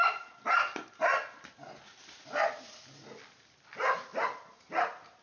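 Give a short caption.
A dog barking repeatedly: about ten loud barks in uneven runs.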